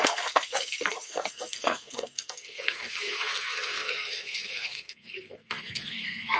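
Raw potato chunks dropped into hot oil in a wok, sizzling with dense crackling, then frying with a steadier hiss as a metal spatula stirs them.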